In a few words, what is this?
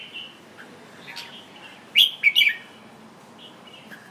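bulbul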